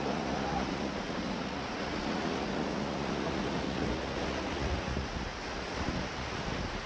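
Steady rush of whitewater rapids churning around an inflatable raft, with wind buffeting the microphone.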